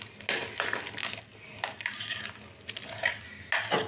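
Thick urad dal medu vada batter being beaten in a glass bowl: irregular wet slaps and sharp clicks against the glass.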